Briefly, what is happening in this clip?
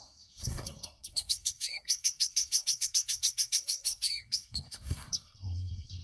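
Caged songbird (a 'wiceh' kept for training other birds) singing long, very fast trills of high repeated notes in several bursts.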